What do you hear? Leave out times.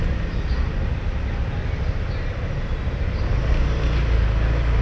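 Steady low rumble of street traffic and motorbike engine noise.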